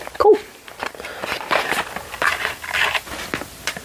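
Cardboard-and-plastic toy packaging of a teether being handled: irregular rustling and scraping with light taps and a sharp click about three and a half seconds in.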